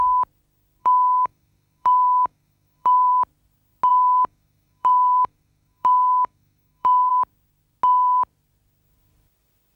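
Countdown leader beeps: nine identical short, steady beeps, one each second, each about half a second long. They stop about a second and a half before the end, leaving silence.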